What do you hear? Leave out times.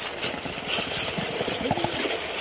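Plastic bag lining a fishing cooler rustling and crinkling as gloved hands handle it.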